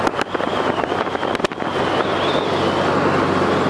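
Loud rushing wind and road noise from a car moving at highway speed with the window open. A few sharp pops come in the first two seconds, typical of wind buffeting the microphone.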